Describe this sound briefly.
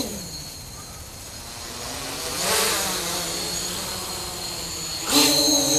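Quadcopter with Multistar 2213 980kv motors spinning 9x4.7-inch nylon propellers in flight: a steady high whine, with four throttle surges whose pitch falls away as each one eases.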